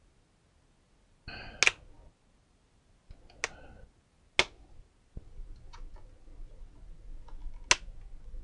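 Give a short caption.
Plastic clips of a laptop's screen bezel snapping loose one by one as the bezel is pried off the lid.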